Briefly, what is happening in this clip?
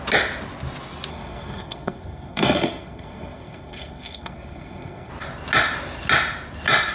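A kitchen knife slices a peeled banana on a plastic cutting board.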